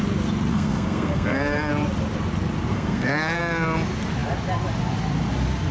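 Two drawn-out bleat-like calls, each under a second, the second louder and rising then falling in pitch, over a steady low street rumble.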